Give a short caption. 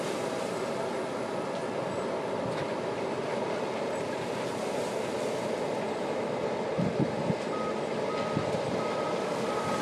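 John Deere 1050J crawler dozer's diesel engine running steadily under load as it works a pile of wood chips.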